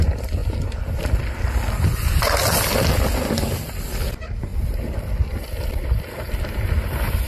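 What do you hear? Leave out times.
Mountain bike riding down a dirt trail: a steady low rumble of tyres and wind on the camera microphone.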